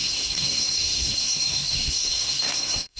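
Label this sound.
insects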